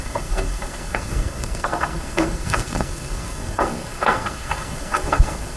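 Irregular light clicks and taps as a RAM stick is handled and pressed into a motherboard memory slot inside a computer case, the strongest clicks about two to five seconds in.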